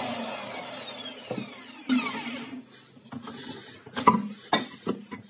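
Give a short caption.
Drill press with a hole saw cutting discs out of plywood.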